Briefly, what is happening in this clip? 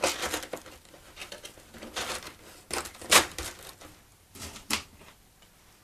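Porous ceramic filter-media balls and hard plastic media trays clicking and rattling as the trays are handled and set into a canister filter, an irregular clatter that comes and goes.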